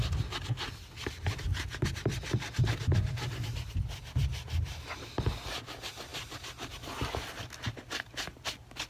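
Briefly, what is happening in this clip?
A sponge rubbing leather conditioner over the leather uppers of an Allen Edmonds shoe, with irregular soft knocks and small clicks as the shoe is handled.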